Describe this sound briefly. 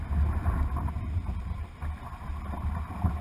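Whitewater rapids rushing and splashing against a canoe hull, heard from a camera mounted low on the canoe, with a heavy low rumble of water buffeting the microphone.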